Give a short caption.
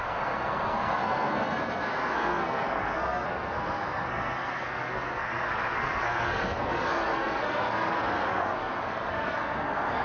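Motorway traffic: heavy lorries and cars passing in a steady stream, tyre noise and diesel engines swelling and fading as each vehicle goes by.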